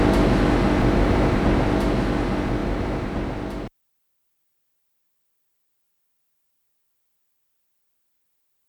Gare, Strasbourg, France - ElectricTrain
Départ quai no4 du train à Destination de Lyon